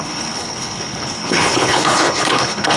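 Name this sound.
core support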